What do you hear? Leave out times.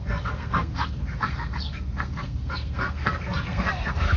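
Flock of domestic ducks quacking, many short calls coming thick and fast and overlapping, over a steady low rumble.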